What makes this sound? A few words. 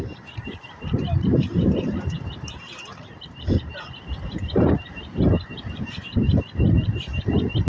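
crossing signal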